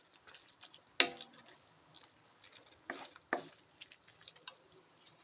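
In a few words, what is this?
spatula in wok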